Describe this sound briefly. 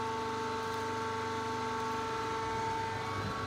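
Hydraulic sawdust pallet hot press machine running: a steady mechanical hum with several held tones, some of which drop out and come back a few times.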